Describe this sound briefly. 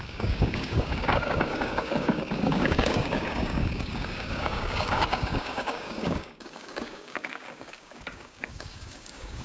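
Ride noise from a Transition Sentinel mountain bike descending a dirt forest trail: wind buffeting the GoPro microphone and tyres rolling over the dirt, with frequent rattles and knocks from the bike over the rough ground.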